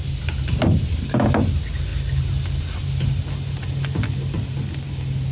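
Plastic wire-harness connectors on a Samsung front-load washer's control board being pried and pulled off with a small screwdriver: a few sharp clicks and rattles, the loudest about one second and nearly one and a half seconds in, then fainter ticks, over a steady low hum.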